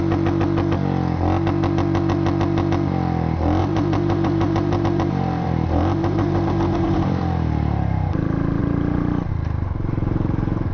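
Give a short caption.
Motorcycle engine running under load while riding off-road. The engine note holds steady.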